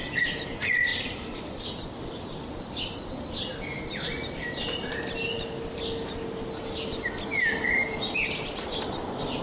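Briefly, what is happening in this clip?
Small songbirds chirping and calling: many quick, high twittering notes.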